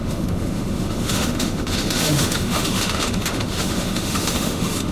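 Aluminium foil sandwich wrapper crinkling and crackling as it is handled, in a quick irregular run of crackles from about half a second in until near the end.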